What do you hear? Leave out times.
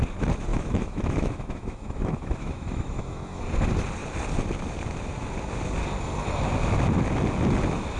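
Wind rushing and buffeting over the microphone of a motorcycle-mounted camera while riding, with road and engine noise underneath.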